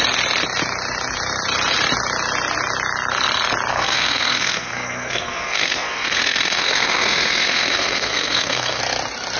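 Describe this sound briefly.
Makita HM1214C electric demolition hammer chiselling into concrete around rebar. It hammers continuously, with several brief stops and restarts.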